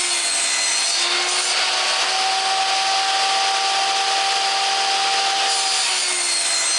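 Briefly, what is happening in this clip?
Table saw running with a steady whine.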